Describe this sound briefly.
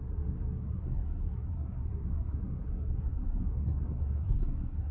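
Steady low rumble of a car driving, heard from inside the cabin.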